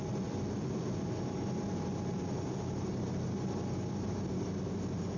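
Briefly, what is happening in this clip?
Steady cabin drone of an Embraer E190 airliner in flight, its twin GE CF34-10E6 turbofan engines and the airflow heard from inside the cabin, with a faint higher hum that comes and goes.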